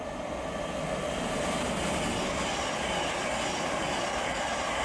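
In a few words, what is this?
train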